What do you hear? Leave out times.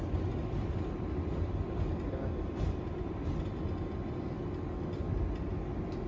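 R188 subway train running on the 7 line, heard from on board: a steady low rumble and rail noise that fades gradually.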